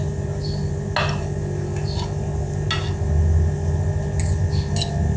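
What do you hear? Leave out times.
Metal spoon and fork clinking against a porcelain bowl and plate while serving fish: a scattering of light, irregular clinks.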